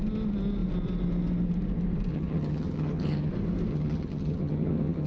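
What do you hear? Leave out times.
Car cabin noise while driving at speed: a steady low road rumble and engine drone.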